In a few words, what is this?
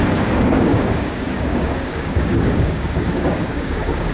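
thunderstorm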